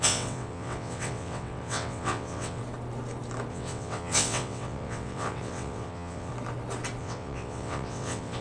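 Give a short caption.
Close-miked eating of corn on the cob: biting into the kernels and chewing, with sharp wet mouth clicks at irregular intervals.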